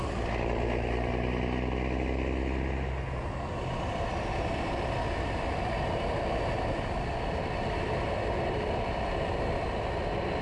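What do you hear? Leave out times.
Kenworth semi-truck's diesel engine running under way, its note climbing and dropping back several times as it pulls through the gears.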